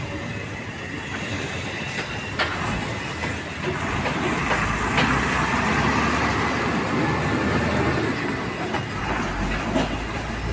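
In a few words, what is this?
truck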